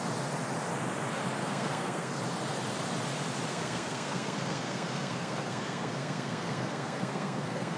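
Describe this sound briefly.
Brown noise mixed with white noise: a steady, unbroken hiss, heaviest in the low range.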